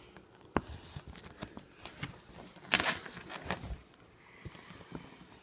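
Colored pencil scratching on a sheet of lined paper, with a few soft knocks and rustles scattered through.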